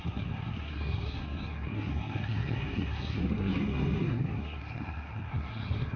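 Eicher 551 4WD tractor's diesel engine running steadily, its drone swelling and easing slightly.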